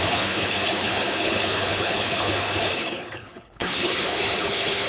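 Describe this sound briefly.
Ninja countertop blender pulsed to blend a thick fruit-and-yogurt smoothie. It runs in a series of loud bursts, each spinning up with a rising whine and winding down again.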